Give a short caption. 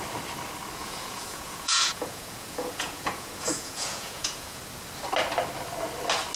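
Irregular light clicks and small metallic knocks of the Kawasaki KVF 300 carburetor's parts and float bowl being handled as it is taken apart by hand, with a few louder knocks among them.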